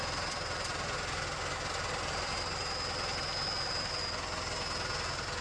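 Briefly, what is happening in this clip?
Tractor engine running steadily and loudly close by, with a low, rapid, even chug.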